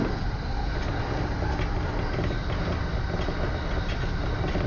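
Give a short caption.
JR E235-series electric train running at speed, heard from inside the passenger car: a steady rumble of wheels on rail with scattered clicks over rail joints.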